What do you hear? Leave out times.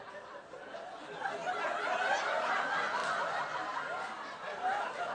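Audience laughing.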